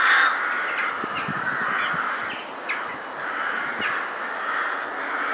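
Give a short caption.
A large flock of rooks cawing, many calls overlapping into a continuous chorus.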